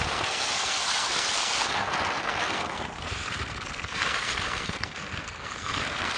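Wind rushing over the microphone and spray hissing off the hull of a 42-foot Fountain Lightning powerboat running at speed, with a low rumble underneath. The hiss surges and eases several times.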